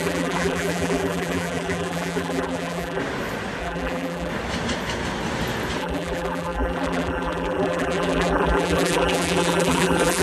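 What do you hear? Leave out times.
Russian EP20 electric locomotive and its double-deck passenger coaches running past on the track.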